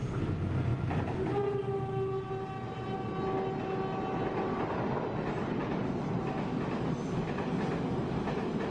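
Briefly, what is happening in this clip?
Passenger train passing close by, its wheels rumbling and clattering on the rails.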